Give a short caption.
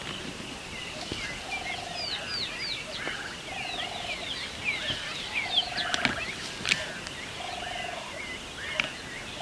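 Several wild birds calling in the bush.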